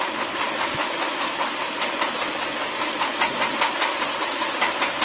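Thin copper wire ticking and rustling in the hands as it is wound turn by turn into a coil, over a steady hiss.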